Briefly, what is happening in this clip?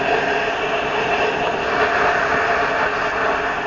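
PT-31 air plasma torch on a 40-amp cutter cutting through steel sheet. The plasma arc and air jet make a steady, continuous hiss throughout.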